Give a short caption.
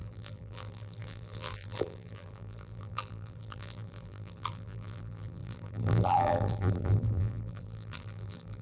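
A male tortoise mounting a rusty metal stovepipe as if mating: faint scattered taps and scrapes of shell and claws against the pipe over a low steady hum.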